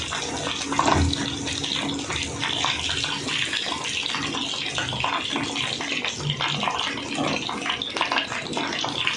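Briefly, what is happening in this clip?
Hot oil sizzling and crackling steadily as potato-wrapped chicken pieces deep-fry in a pan.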